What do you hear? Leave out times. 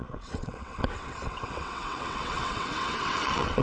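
Surf.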